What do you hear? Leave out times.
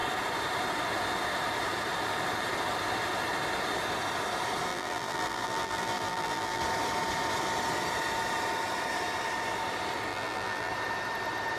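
Cooling fan in a CNC stepper-driver control enclosure running, a steady whir with a constant whine in it.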